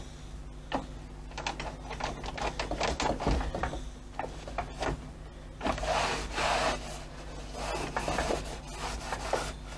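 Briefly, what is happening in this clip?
A damp cloth wiping over a sewing machine's body and its carrying-case base: irregular rubbing swishes mixed with occasional light knocks and clicks as the hand works around the machine.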